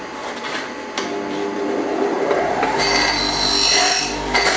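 Bench grinder running, with small steel brackets pressed against the wheel in two spells of grinding, from about three seconds in and again near the end.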